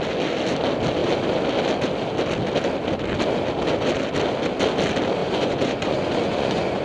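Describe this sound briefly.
Steady wind rushing over a bicycle helmet camera's microphone as the bike rides at speed, with a few faint clicks and rattles.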